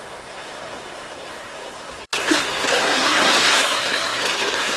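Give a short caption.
A shallow stream trickling and gurgling, with scattered small splashes and clicks from hands working fish in the water.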